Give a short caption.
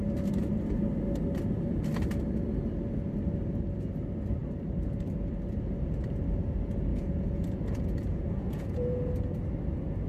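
Airbus A320neo's Pratt & Whitney PW1100G geared turbofan engines at takeoff power, heard inside the cabin as the plane rolls, lifts off and climbs. A loud, steady rumble runs with a steady hum over it, and there are a few faint clicks.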